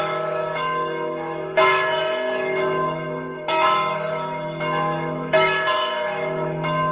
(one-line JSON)
{"title": "Court-St.-Étienne, Belgique - Les cloches", "date": "2014-07-12 19:00:00", "description": "Recording of the Court-St-Etienne bells, inside the bell tower.", "latitude": "50.64", "longitude": "4.57", "altitude": "79", "timezone": "Europe/Brussels"}